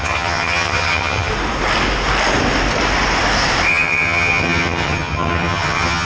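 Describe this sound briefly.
Ice hockey play in an indoor rink: repeated sharp knocks and thuds of sticks, puck and boards over the hiss of skates on ice, with players shouting now and then.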